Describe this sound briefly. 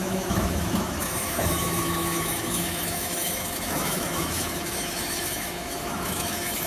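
Hydraulic briquetting press for aluminium scrap chips running: a steady low hydraulic-pump hum under loud, continuous mechanical noise that changes character several times as the machine works.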